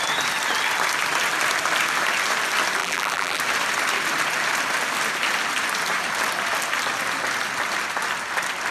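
A large audience applauding steadily, the clapping easing off near the end.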